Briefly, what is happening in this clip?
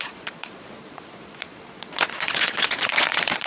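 Clear cellophane wrapper of a Pokémon card pack crinkling and tearing as it is opened by hand, in several bursts with short pauses between.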